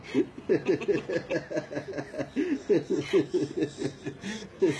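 Laughter in quick, repeated chuckles, about five a second, with a short break near the end.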